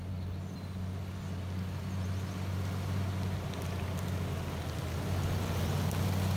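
Nissan Titan pickup's V8 engine running at a steady low pitch as the truck approaches, growing steadily louder and peaking as it passes close by near the end.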